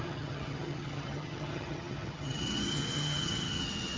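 A cordless drill driving a hole saw into a car's frame rail: after a low steady hum, the cutting starts about two and a half seconds in as a hissing grind with a thin, steady high squeal.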